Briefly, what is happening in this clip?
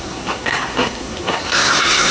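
Teeth being brushed with a manual toothbrush.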